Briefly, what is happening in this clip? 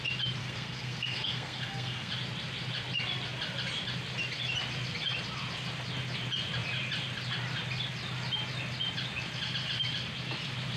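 White-headed munias giving short, thin, high chirps, scattered irregularly and often overlapping, over a steady low hum.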